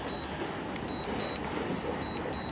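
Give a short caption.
A DJI Mavic Air 2 remote controller beeping during automatic Return-to-Home.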